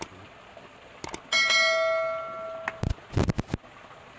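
A single bell-like metallic ring that fades over about a second and a half and then stops abruptly, with sharp clicks before it and a quick cluster of clicks after it.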